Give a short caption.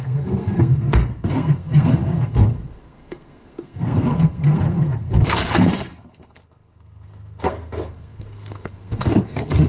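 White kitchen drawers and cabinet doors opening and banging shut in a string of sharp knocks, with plastic packets of frozen dumplings rustling and a few clinks of dishes.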